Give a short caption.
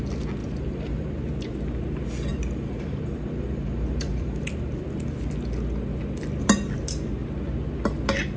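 Spoon and fork clinking against a plate during a meal.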